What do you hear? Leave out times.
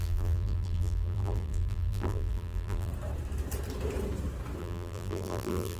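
Box cutter slicing the packing tape on a cardboard shipping box, with small clicks and scrapes.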